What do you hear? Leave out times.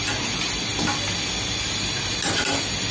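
A metal utensil clanks against a steel wok and bowl as fried flower pitha are lifted out of the hot oil.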